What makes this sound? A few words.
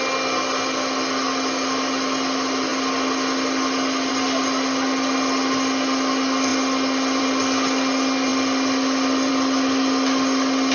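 popcorn machine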